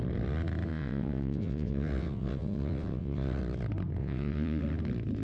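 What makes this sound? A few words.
dirt bike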